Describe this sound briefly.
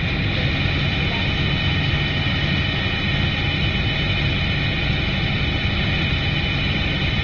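Helicopter in flight heard from inside the cockpit: a steady engine and rotor drone with a steady high whine over it, unchanging throughout.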